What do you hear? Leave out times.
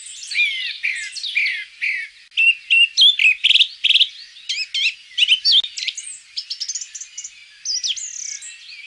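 Songbirds singing.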